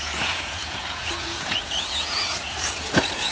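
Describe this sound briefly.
Electric off-road RC buggies racing, their brushless motors whining up and down in pitch as they accelerate and brake.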